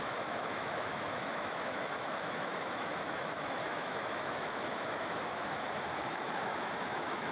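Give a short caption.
Whitewater rapids rushing over and between large rocks in a creek.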